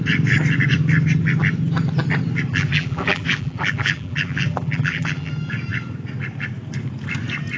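A flock of domestic ducks quacking in rapid, overlapping chatter, louder in the first half and thinning out later, over a steady low hum.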